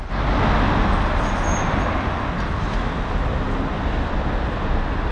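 Steady city street noise: a continuous rumble of road traffic.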